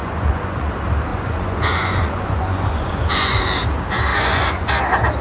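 Crow cawing: three harsh caws about one and a half to four and a half seconds in, followed by a few shorter, clipped calls, over a steady low background rumble.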